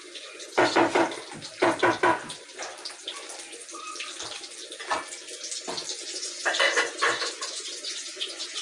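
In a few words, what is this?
frying fish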